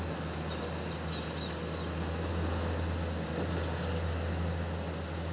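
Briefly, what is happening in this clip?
Large crawler excavator's diesel engine running steadily with a low drone, the machine holding its tracks raised on its boom.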